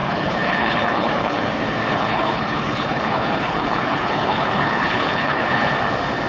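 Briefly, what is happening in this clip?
Steady engine drone at an even level, with a few faint steady tones running through it.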